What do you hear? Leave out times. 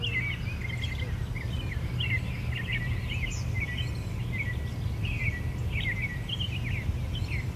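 Outdoor ambience of many small birds chirping rapidly.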